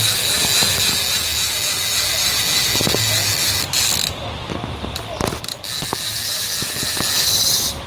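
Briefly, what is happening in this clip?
Fishing reel clicking rapidly in long stretches, a high rattling buzz that breaks off and starts again several times.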